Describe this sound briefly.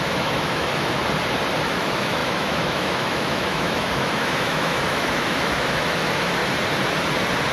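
Virginia Hawkins Falls, a multi-tiered waterfall, cascading over rock ledges with a steady, unbroken rush of falling water.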